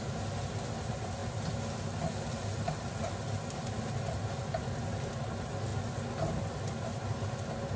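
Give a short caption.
Garlic and ginger being stirred in hot oil in a non-stick pot on a gas stove: a steady low rumble under light, scattered taps of the utensil against the pot.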